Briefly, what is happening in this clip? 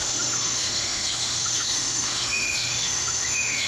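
Wild birds chirping and calling, with a few rapid trills, over a steady high insect drone that pulses at an even rhythm.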